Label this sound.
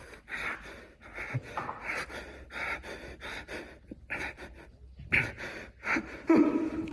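breathing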